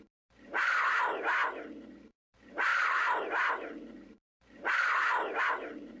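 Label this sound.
big cat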